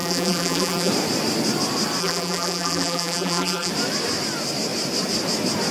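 Beach ambience recording: a steady wash of ocean waves on the shore, with a fast, even, high-pitched pulsing chirr over it.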